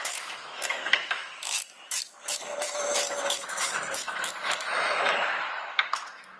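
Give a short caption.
Tool work on a Honda BR-V's tailgate strut fasteners: many sharp metallic clicks and ratcheting, with stretches of steady whirring from an electric ratchet wrench turning a 10 mm socket.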